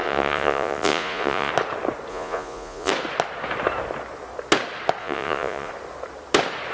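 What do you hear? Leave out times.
A Magnolia 49 fireworks battery (multi-shot cake) firing shot after shot.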